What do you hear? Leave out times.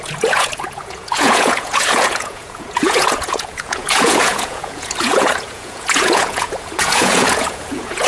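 Small lake waves lapping against rocks.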